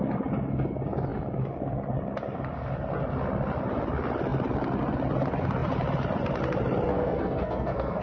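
Several Mi-17 military helicopters flying low past, a steady, loud rotor beat and engine noise.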